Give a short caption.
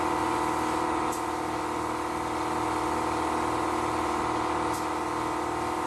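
Air compressor (29-gallon tank) running steadily while feeding an LVLP spray gun.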